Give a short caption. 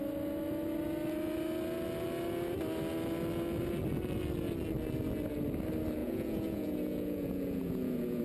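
BMW S1000RR superbike's inline-four engine at racing speed. It holds high revs.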